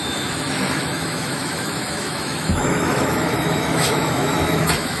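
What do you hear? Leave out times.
Vacuum cleaner running steadily as its wand nozzle is worked over fabric sofa upholstery, with a few brief clicks and scrapes.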